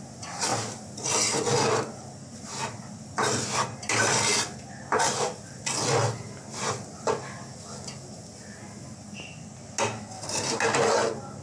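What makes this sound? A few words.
spatula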